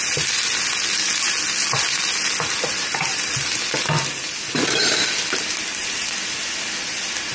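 Sliced onion and garlic with cumin sizzling in hot oil in a nonstick frying pan, being browned for a tempering while a wooden spoon stirs and scrapes with small taps. The sizzle swells louder for a moment about five seconds in.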